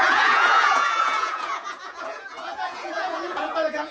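A roomful of people laughing, loudest in a burst over the first second and a half, then dying down to scattered giggles and chatter.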